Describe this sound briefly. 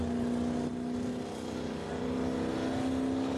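Turbocharged diesel pulling truck's engine running hard under load as it pulls the sled.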